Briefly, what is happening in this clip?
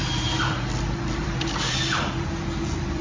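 Workshop machinery noise: a steady motor hum.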